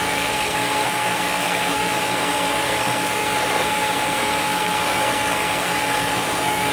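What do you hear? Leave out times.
Miller Dynasty 350 TIG arc on stainless steel sanitary tubing: a steady hiss with a constant high whine. It is run at a set current without pulsing, so there is no rhythm in it.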